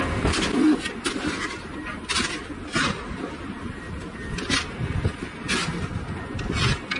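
Hand snow shovel cutting into and scraping packed roof snow: irregular scrapes and soft knocks, one to two a second, the loudest about half a second in.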